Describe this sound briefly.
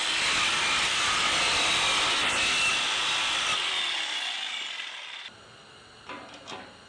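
Shop power tools cutting or sanding aluminum, cut together in short takes.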